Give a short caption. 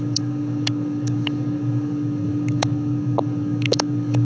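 Mouth clicks and tongue snaps removed from a voice recording, heard on their own through iZotope RX De-click's output-clicks-only monitoring: sparse, irregular little clicks over a faint steady hum.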